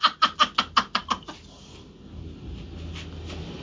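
A man's hearty laugh, a rapid run of short 'ha' pulses that grows fainter and dies out about one and a half seconds in, followed by a faint low rumble.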